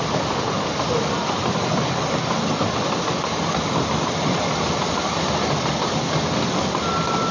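Small 4-4-0 steam train running along its track, heard from a car behind the locomotive: a steady rumble and clatter of wheels on rails with scattered light ticks. A brief thin squeal comes in near the end.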